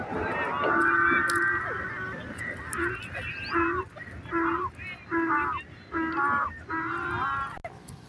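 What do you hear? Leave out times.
Grey francolin calling: one drawn-out harsh call.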